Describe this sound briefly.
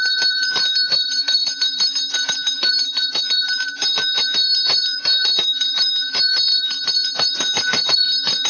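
Temple bell rung rapidly and without a break during the lamp-waving (aarti).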